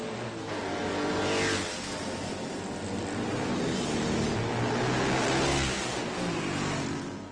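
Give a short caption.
Vintage racing motorcycles running hard past on a street course, engines revving up and dropping back as they shift and corner. Several loud passes follow one another.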